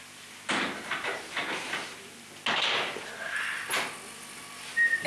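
Three loud bangs and knocks about two seconds apart as a case is handled on a stage, each trailing off briefly, with a few short whistled notes near the end.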